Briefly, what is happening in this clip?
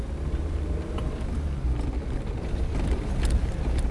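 Suzuki Jimny running in gear on a rough dirt road, heard from inside the cab.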